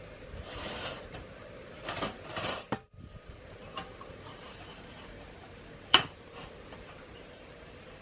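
Hands handling a baked tart shell and a metal tart pan on a wire cooling rack: scraping and rattling about one and a half to two and a half seconds in, then a single sharp click about five and a half seconds in, the loudest sound.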